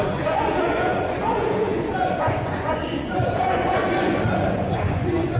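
A basketball dribbled on a hardwood court, giving repeated low thumps that echo around a near-empty gym, with scattered voices calling out over it.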